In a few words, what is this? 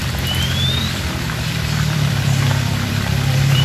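flamingo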